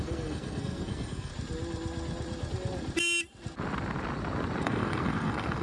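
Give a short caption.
Wind buffeting and road noise while riding a motorbike.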